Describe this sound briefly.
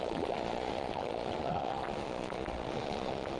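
Shallow stream water running and gurgling, with small splashes and ticks as a hooked steelhead is drawn into a landing net.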